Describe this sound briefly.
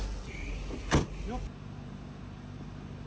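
A motor vehicle's engine running steadily.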